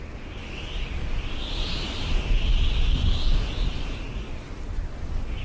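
Outdoor ambience: wind buffeting the microphone with an uneven low rumble, under a high, hissy chorus that swells and fades, strongest in the middle.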